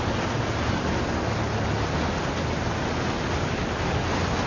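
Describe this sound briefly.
Water rushing and splashing against a 4x4 as it wades through a long flooded track, a loud steady wash. The vehicle's engine runs low underneath, its pitch shifting up and down now and then.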